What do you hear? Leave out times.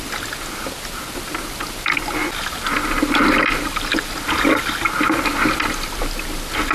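Kayak being paddled through choppy water: water lapping and splashing against the hull, with a few sharp knocks.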